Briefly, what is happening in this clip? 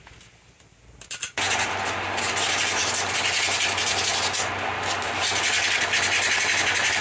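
A thin metal blade scraping the old finish off a wooden hand-plane knob in runs of short, quick strokes.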